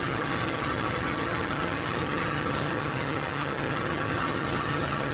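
Battered mushrooms deep-frying in a large wok of hot oil, a loud steady sizzle, with a steady engine hum underneath.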